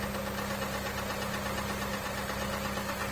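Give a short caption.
2008 Dodge Avenger's 2.4-litre Dual VVT four-cylinder engine idling steadily, first heard from inside the cabin.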